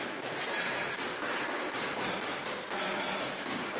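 Boxing gloves landing on a teardrop punching bag in a quick, steady flurry of punches, about four hits a second.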